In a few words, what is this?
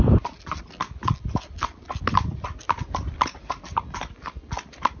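horse hooves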